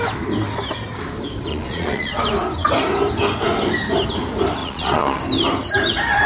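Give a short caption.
Chickens clucking and crowing at intervals, with small birds chirping and a low rumble underneath.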